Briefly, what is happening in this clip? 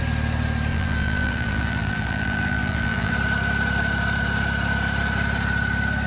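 BMW 335i's N54 twin-turbo inline-six idling steadily.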